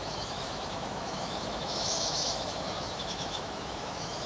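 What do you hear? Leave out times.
Small songbirds singing faintly.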